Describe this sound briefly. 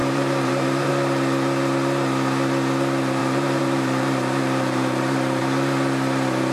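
2011 Honda CBR600RR's inline-four engine, breathing through a Two Brothers Racing aftermarket exhaust, running just after being started.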